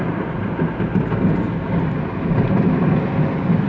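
Loud, steady low rumble heard from inside a moving car: road noise mixed with the rolling booms and faint crackle of a fireworks market exploding and burning.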